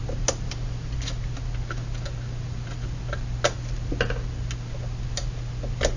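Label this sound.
sheet metal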